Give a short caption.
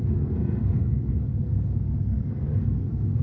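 A steady low rumble in the room.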